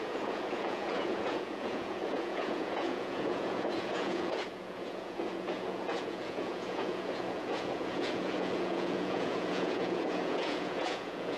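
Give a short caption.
Train cars rolling along the track: a steady rumble of wheels on rail with the clickety-clack of wheels crossing rail joints, the clicks coming at uneven intervals.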